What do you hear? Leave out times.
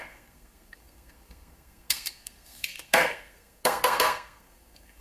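Sharp clacks and scrapes from a handheld desoldering iron (solder sucker) being worked between solder joints.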